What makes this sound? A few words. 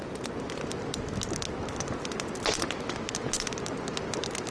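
crackling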